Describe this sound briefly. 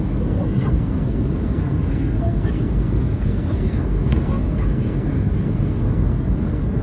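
Boeing 757-200 airliner cabin noise on descent.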